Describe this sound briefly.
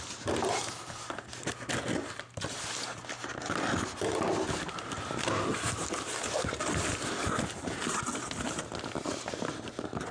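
Shrink-wrapped card boxes being handled and pulled out of a cardboard case: irregular crinkling of plastic wrap, with cardboard scraping and rubbing.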